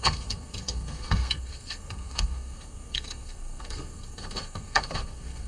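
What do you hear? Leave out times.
Sheet-metal back cover of an LCD monitor being handled and fitted onto the metal chassis: irregular light clicks and knocks.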